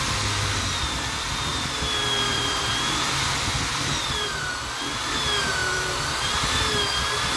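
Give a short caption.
Corded Vonder drill in a drill-press stand running continuously while boring into a wooden block. Its motor whine dips in pitch each time the bit bites into the wood and climbs back as the load eases. A few sharp knocks are heard along the way.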